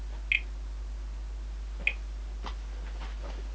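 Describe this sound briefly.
Thermo Scientific RadEye G-10 gamma survey meter giving short, high count chirps at random, irregular intervals, about nine in all, with a pair close together early on. These are single detected counts from a low background gamma rate.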